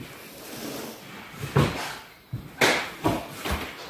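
A few soft knocks and rustles, the loudest near three seconds in, over a faint background hiss.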